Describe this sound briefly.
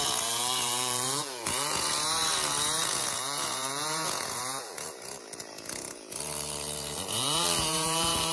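Stihl MS440 two-stroke chainsaw running at high revs as it cuts through a felled ylang trunk, its pitch rising and falling as the chain bites into the wood.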